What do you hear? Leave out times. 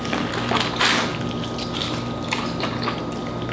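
Close-up eating sounds: chewing and biting, broken by scattered sharp clicks and crackles as seafood-boil shellfish and corn are picked apart and eaten.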